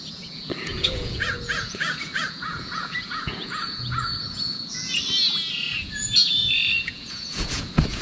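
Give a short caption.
Birds calling.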